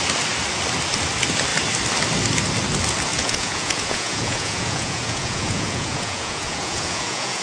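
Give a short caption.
Thunderstorm downpour of heavy rain and hail, a dense steady hiss full of fine ticks.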